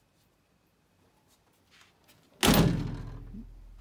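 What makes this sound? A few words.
car door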